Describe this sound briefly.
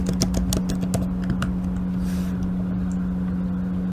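Computer keyboard typing.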